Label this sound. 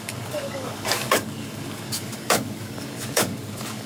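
staple gun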